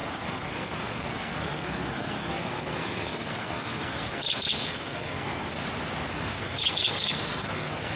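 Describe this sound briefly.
Steady high-pitched drone of insects.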